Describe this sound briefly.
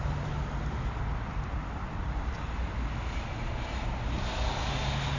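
Road traffic noise from a wide city street: a steady wash of car and tyre noise.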